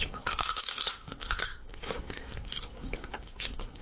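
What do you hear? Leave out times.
Close-miked chewing and crunching as a person eats spicy cooked crab claws, with many sharp clicks and crackles of mouth and shell sounds.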